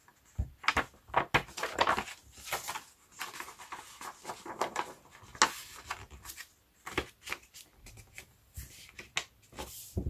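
Pages of a small children's book being handled by hand and fitted together: faint, irregular paper rustles, slides and light taps.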